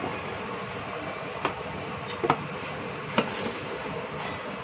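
Three sharp knocks, about a second apart, of a multimeter and other tools being moved and set down on a wooden workbench, over steady background noise.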